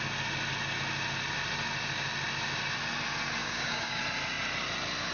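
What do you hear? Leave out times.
LMM Duramax 6.6-litre diesel V8 of a Chevrolet Silverado idling steadily.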